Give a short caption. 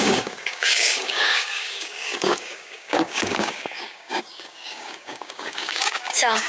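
Handling noise from a phone being picked up and moved: a rush of rubbing against the microphone.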